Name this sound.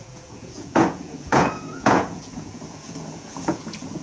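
knife chopping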